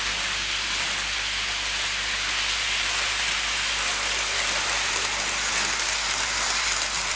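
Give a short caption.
OO gauge model train, a model class 66 hauling empty container flat wagons, running through on the layout's track.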